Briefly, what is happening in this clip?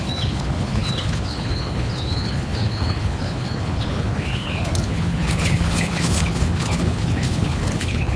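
Small birds chirping.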